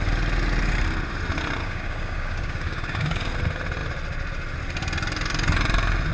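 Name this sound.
go-kart engine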